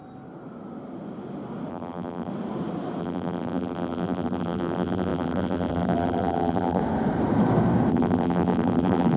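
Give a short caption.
521-series electric multiple unit, two coupled sets, running past: wheel-on-rail noise that builds to a loud pass.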